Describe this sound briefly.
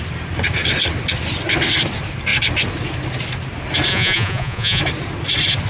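Felt-tip marker pen writing digits on a sheet of paper, faint short pen strokes coming in small clusters.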